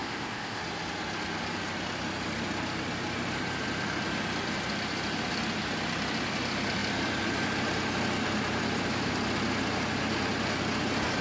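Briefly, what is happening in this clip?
Mahindra tractor's diesel engine running steadily at close range.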